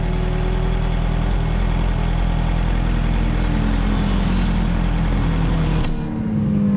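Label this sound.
motorcycle engine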